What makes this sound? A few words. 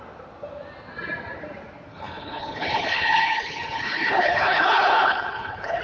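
shouting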